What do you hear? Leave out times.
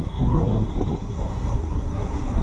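Steady low rumble of a motorcycle being ridden: engine and road noise mixed with wind on the bike-mounted microphone.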